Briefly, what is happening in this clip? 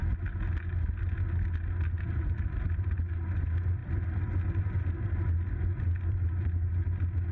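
Steady low rumble of wind buffeting and road vibration picked up by a seat-post-mounted GoPro Hero 2 in its housing on a moving bicycle.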